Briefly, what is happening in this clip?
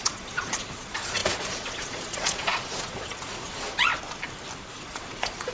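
Newborn puppies suckling at their mother: faint, irregular sucking and smacking clicks.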